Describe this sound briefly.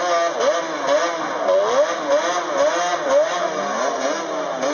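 Drag-racing quad (ATV) engine revved in quick throttle blips.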